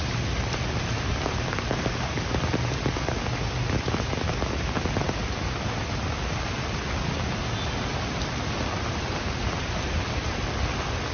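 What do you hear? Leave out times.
Heavy rain falling steadily on tropical foliage, brick paving and the surface of a pond: a dense, even hiss of drops that does not let up.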